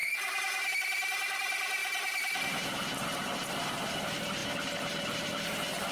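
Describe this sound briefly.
Drill press driving a hole saw through a steel plate.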